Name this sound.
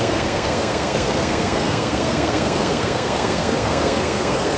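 waterfall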